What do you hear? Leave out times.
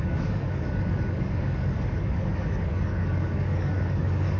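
Inside the cabin of a Boeing 737 MAX 8 during takeoff: its CFM LEAP-1B engines run at takeoff thrust under a heavy rumble from the runway roll.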